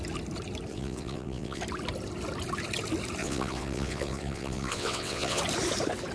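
Water sloshing and trickling with small irregular splashes as a freshly caught croaker is swished through shallow water at the rocks to rinse it, busier in the second half.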